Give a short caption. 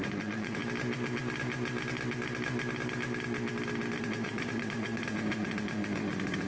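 Yamaha RD350's two-stroke parallel-twin engine catching right after a kick-start.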